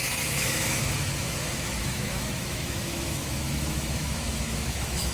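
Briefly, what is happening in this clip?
Road traffic on a steep bend, led by the low, steady engine of a high-loaded Mitsubishi Canter truck pulling slowly uphill.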